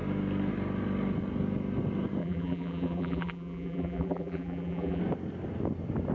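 Cruiser's motor running steadily as the boat moves along, with a few short knocks and rattles in the second half.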